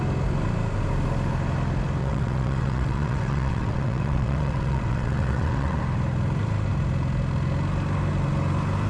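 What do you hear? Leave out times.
Two-stroke parallel-twin engine of a 1976 Yamaha RD400 motorcycle running in traffic.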